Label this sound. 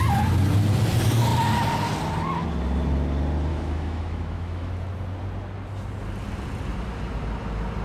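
car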